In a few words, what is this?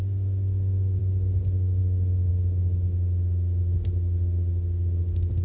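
car exhaust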